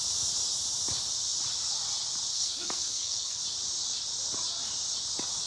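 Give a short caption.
Steady high-pitched chorus of insects calling, with several sharp pops of tennis balls struck by rackets at irregular intervals.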